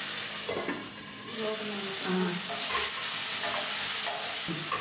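Onions and tomatoes sautéing in oil in a pan, sizzling steadily while a wooden spatula stirs and scrapes through them.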